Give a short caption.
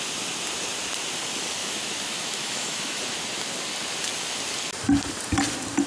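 Open wood fire burning under a hanging cast-iron Dutch oven.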